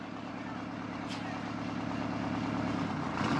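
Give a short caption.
Loud hot rod engine with open exhaust, revved again and again, its pitch rising and falling with each blip. After a brief dip it builds up and revs again.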